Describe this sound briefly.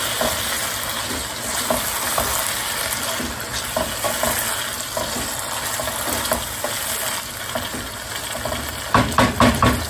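Chicken karahi sizzling in a non-stick wok, with a spoon stirring and knocking against the pan. The knocks come in three quick runs of taps.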